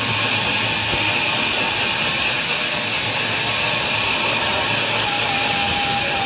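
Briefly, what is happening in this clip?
Sawmill band saw running and cutting through a timber plank: a steady hissing noise with a faint hum underneath.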